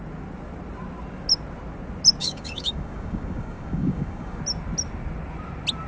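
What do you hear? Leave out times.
European goldfinch singing.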